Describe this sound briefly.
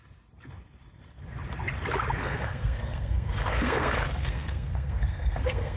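Water sloshing and splashing around a dog wading in shallow sea water, in a few separate washes.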